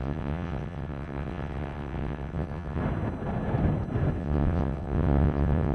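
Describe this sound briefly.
RAF CH-47 Chinook tandem-rotor helicopter in flight: the rapid beat of its two rotors with its engines running.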